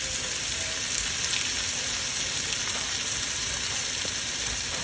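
Grouper fillets and sliced onions frying in hot oil in a pan: a steady sizzle with a few faint pops.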